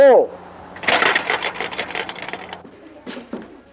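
A short shouted call just after the start, then about two seconds of fast rattling clatter, and a few separate knocks near the end.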